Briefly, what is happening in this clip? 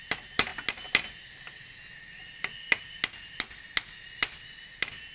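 Sharp clicks and knocks of bamboo being handled and fitted by hand.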